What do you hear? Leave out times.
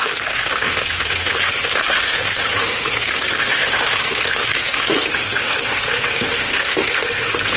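Water splashing and running as hands wash raw chicken wings in a metal basin of water.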